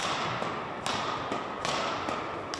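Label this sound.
badminton racket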